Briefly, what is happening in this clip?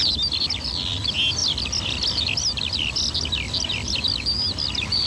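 Many birds chirping and chattering continuously as a dense chorus of quick high calls, over a steady low rumble.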